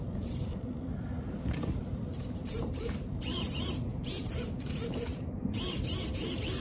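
Small hobby micro servo motors of a joystick-controlled laser turret whirring in short bursts as they swing the laser, about half a dozen bursts from about halfway on.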